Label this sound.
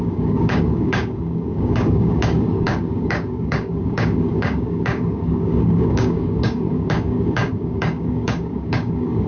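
hammer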